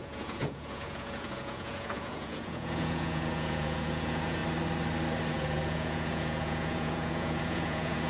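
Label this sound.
truck engine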